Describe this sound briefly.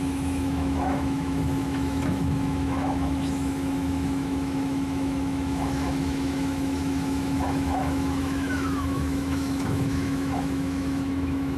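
Okuma LB15 CNC lathe machining a brass part under coolant: a steady machine hum with cutting and coolant noise, and a few short louder bursts of hiss as it works through drilling and turning tools.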